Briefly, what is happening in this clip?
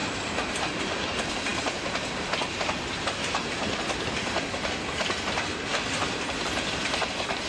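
Escanaba & Lake Superior freight cars rolling past at close range: a steady, loud rumble of wheels on rail with irregular clicking and clanking as the wheels cross rail joints.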